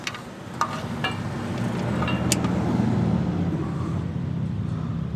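A few sharp clicks of a ratchet and socket working the oil pan bolts of a Chevy as each is tightened a few degrees past snug. Under them is a steady low rumble of a motor vehicle, which grows louder about half a second in.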